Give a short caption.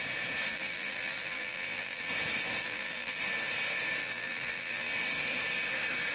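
F-4F Phantom's twin J79 turbojets idling on the ground: a steady, loud jet whine with high tones over a rushing roar.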